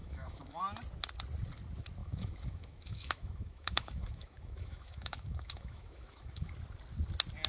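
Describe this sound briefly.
Wind rumbling on the microphone, with scattered sharp pops and crackles from a small fire of split kindling burning under a grill.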